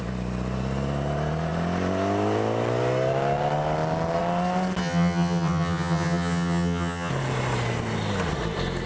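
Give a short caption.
2007 Yamaha R6's inline-four engine through a Leo Vince aftermarket exhaust, riding at steady revs, its pitch falling as the bike slows and rising again under acceleration.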